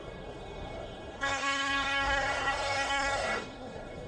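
Diesel locomotive's horn sounding one steady blast of a little over two seconds, starting and stopping abruptly, as the train approaches a crowded station platform.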